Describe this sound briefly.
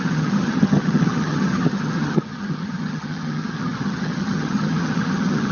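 Automatic welding line for refrigeration compressor shells running: a steady mechanical drone with a low hum, and a scatter of faint clicks and crackles.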